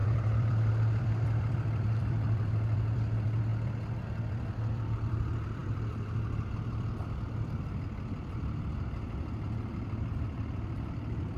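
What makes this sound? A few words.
diesel engine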